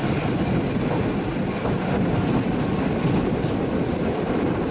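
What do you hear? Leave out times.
Passenger train rolling along, heard from an open carriage window: steady wheel-on-rail running noise.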